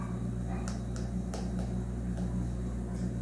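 A steady low electrical hum with a few faint light clicks.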